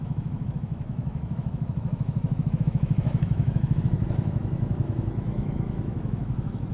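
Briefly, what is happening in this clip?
Motorcycle engine running steadily at low speed as it pulls the beam of a wooden kolhu oil press round and round, turning the press in place of a bullock.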